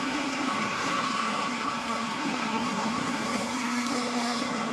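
Several radio-controlled racing boat engines running together out on the water, a steady drone of overlapping engine pitches as the boats circle during the milling period before the race start.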